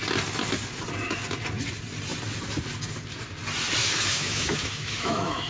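Cardboard carton and foam packing being handled as a TV is unboxed: scattered rustling, scraping and small knocks, with a longer, louder scrape from just before three and a half seconds in to about five as the packing slides against the box.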